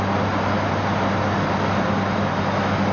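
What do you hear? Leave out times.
Steady droning hum of an ATR turboprop cockpit in flight, two low hum tones over an even wash of noise, unchanging throughout.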